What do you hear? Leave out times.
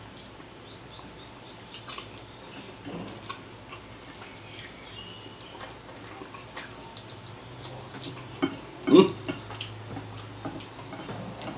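A person eating instant noodles with chopsticks: quiet chewing, slurping and faint clicks of the chopsticks.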